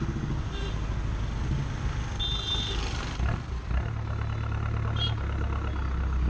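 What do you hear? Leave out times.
Exhaust note of a Ford Aspire TDCi's four-cylinder turbodiesel through a partial free-flow exhaust with an extension tip, heard at the tailpipe while driving: a low burble that swells and eases with the throttle, over road noise. Short high beeps from other traffic cut in a few times.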